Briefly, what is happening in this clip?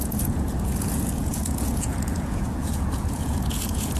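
Dry pine needles and twigs rustling and crackling as someone moves over the forest floor.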